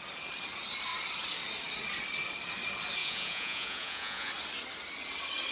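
Radio-controlled model race trucks driving on the track, their motors whining and swelling as they pass.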